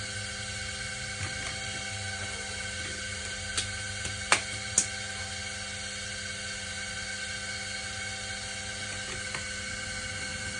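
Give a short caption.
Electric potter's wheel motor running at a steady speed, a whine made of several steady tones.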